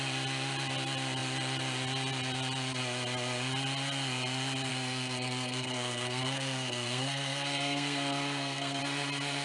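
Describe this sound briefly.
Stihl MS 880 two-stroke chainsaw with a 105 cm bar, running flat out under load as it rips lengthwise through an oak log in a chainsaw mill: a steady, loud engine note over the hiss of the chain cutting. The pitch sags briefly and recovers a few times as the load on the chain changes.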